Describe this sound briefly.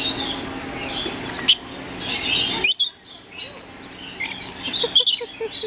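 Lorikeets calling: a busy chatter of short, shrill screeches and chirps.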